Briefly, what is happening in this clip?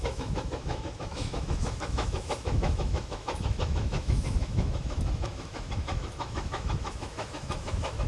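Two QJ-class 2-10-2 steam locomotives double-heading a freight up a steep grade, working hard, heard from far off as a steady rapid chuffing of exhaust over a low rumble.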